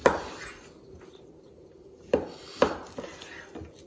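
Knife cutting through raw pork belly and knocking on a wooden chopping board: a sharp knock just after the start, then two more close together a little past the middle, with soft rubbing of meat on wood between them.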